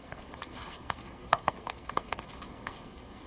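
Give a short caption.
Handling noise of a plastic feature phone turned over in the hands: a quick cluster of sharp clicks and taps of fingers against the plastic casing, over a steady faint hiss.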